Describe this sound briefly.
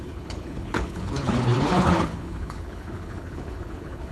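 Steady low vehicle rumble, with indistinct voices breaking in briefly a few times.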